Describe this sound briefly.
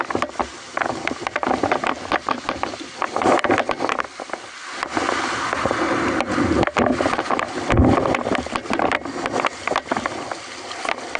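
Water splashing and slapping against a fishing kayak's hull as it is paddled out through waves, with many irregular sharp knocks and clicks.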